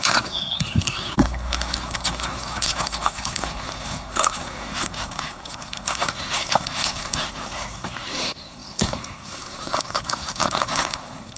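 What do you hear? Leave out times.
Wooden baton knocking on the spine of a 1075 carbon-steel bushcraft knife, driving the blade down through small pieces of wood to split them. The result is a string of sharp, irregular knocks, with wood cracking and splitting between them.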